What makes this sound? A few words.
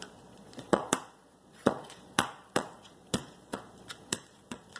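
tapping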